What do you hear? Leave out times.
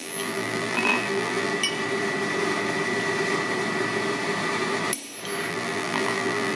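Hand hammer striking a chisel held on glowing steel on an anvil, cutting into a forged claw hammer blank.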